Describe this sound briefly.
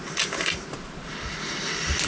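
Scattered light clicks and handling noise from hands working the wires and axle of a reassembled electric-scooter hub motor wheel, about half a dozen small ticks at irregular moments.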